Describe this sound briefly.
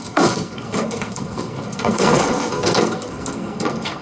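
Hands handling freshly stripped 14-2 electrical cable: short rustles and a few sharp clicks and taps as the wires are moved.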